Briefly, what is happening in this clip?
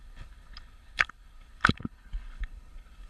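Scuba diver breathing through a regulator, heard underwater through a head-mounted camera housing: a long faint hissing inhale.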